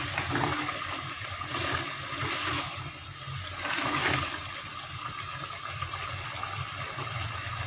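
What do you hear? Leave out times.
Mutton karahi bubbling and sizzling over a high gas flame as its stock cooks off, stirred with a spatula in an aluminium pot.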